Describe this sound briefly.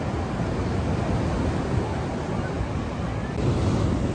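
Steady rushing rumble of a train in motion, heard from inside the carriage.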